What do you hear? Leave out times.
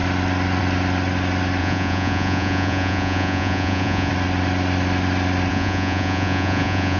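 Cummins 4BT four-cylinder turbodiesel held at steady revs during a burnout, the rear tires spinning and smoking.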